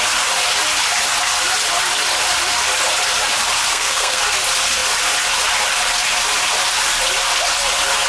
Wynyard Quarter, Auckland, New Zealand - Water playground
Kids playing with water pump, auger, metal dams at water playground.
PCM-D50 w on-board mics
October 2016